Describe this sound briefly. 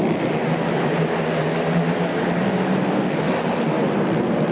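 Several ice-racing quad engines running hard together in a loud, steady mass of engine noise whose pitch shifts as the riders work the throttle.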